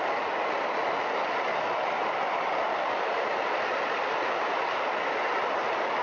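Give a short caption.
A freight train of tank wagons passing close by at speed: a loud, steady rush of wheels on rail.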